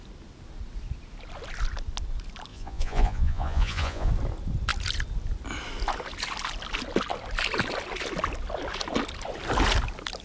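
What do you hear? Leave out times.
Irregular splashing and sloshing in shallow water as a hand grabs at a hooked flathead at the surface.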